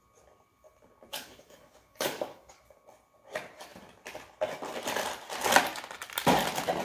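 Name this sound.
foil bag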